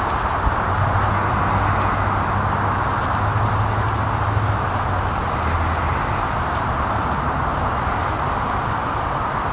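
Steady outdoor background noise with a low, engine-like hum.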